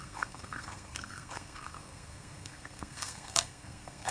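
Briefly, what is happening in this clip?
Close-up chewing and biting of raw red bell pepper, with crisp crunches scattered through the chewing.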